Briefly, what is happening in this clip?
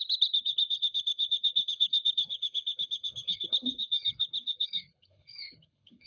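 Two-day-old jungle bush quail chicks calling.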